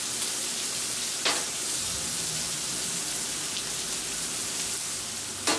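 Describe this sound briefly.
Shrimp and other food sizzling on a hot griddle top with a steady frying hiss. A metal spatula flipping the shrimp clicks and scrapes sharply against the griddle about a dozen times, irregularly.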